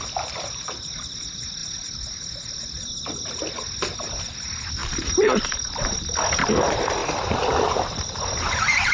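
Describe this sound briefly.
Crickets trilling steadily in a high pitch through the night air.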